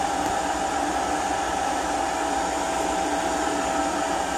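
De'Longhi MultiFry air fryer running, its fan blowing hot air over the fries with a steady whirr and a constant hum.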